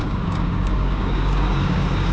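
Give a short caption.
Fat-tire e-bike underway: a steady hum of several tones that drifts slowly up and down in pitch with speed, over a constant low rumble.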